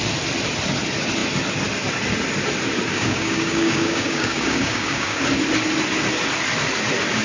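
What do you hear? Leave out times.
Märklin model trains running on the layout: a steady electric motor hum that wavers slightly, mixed with the hiss and rattle of metal wheels rolling on metal track.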